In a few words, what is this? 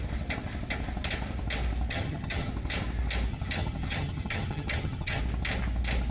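engine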